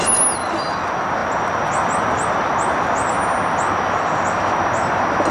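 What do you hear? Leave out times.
Steel wheels of a TTC Flexity Outlook low-floor streetcar squealing as it rounds the tight curve of a track loop, several shrill tones at once.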